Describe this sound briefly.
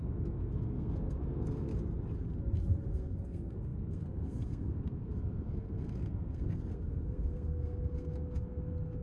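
2001 Audi 2.7T twin-turbo V6 heard from inside the cabin, pulling under acceleration over a low road rumble.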